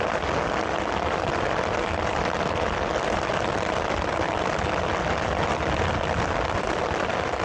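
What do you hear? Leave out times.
Steady rain falling, a dense, even hiss of drops.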